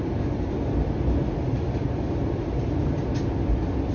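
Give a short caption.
Inside a moving Bombardier Flexity Outlook low-floor streetcar: a steady low rumble of the wheels and drive, with scattered short clicks and rattles.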